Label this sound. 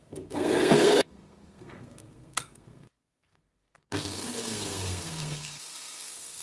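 angle grinder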